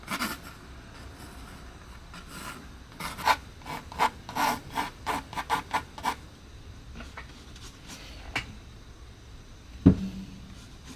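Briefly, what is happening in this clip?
Pencil sketching on a stretched canvas.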